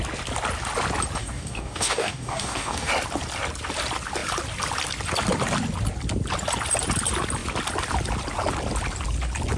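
Dogs wading in a shallow creek: irregular sloshing and splashing of water around their legs.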